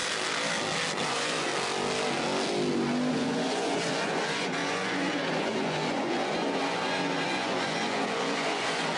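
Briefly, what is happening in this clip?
Supercharged burnout car's engine held at high revs while its rear tyres spin in a burnout.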